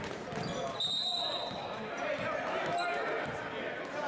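A referee's whistle blows a steady shrill blast about a second in and a short toot near the end, over the voices of a crowd in a gymnasium. A basketball bounces on the hardwood floor.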